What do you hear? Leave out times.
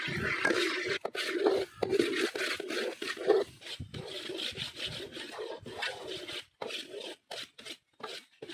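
A hand mixing and squeezing a mashed goat-brain mixture with curry masala in a metal bowl: wet squishing and rubbing with many small clicks.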